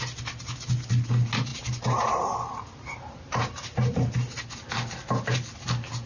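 Foam brush dabbing and rubbing wet wood stain into a carved wooden surface: faint, irregular soft taps and scrapes.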